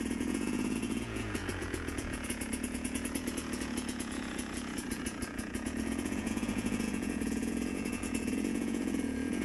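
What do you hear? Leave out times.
Enduro dirt bike engine running and being revved up and down as it is warmed up again after cooling.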